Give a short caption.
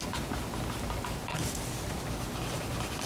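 Fingertip rubbing hard over transfer paper to press vinyl letters onto a plastic soap dispenser.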